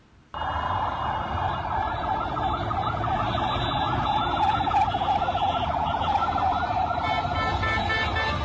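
A siren in a vehicle convoy, warbling rapidly and steadily over traffic noise. It starts suddenly about half a second in, and short car-horn toots join near the end.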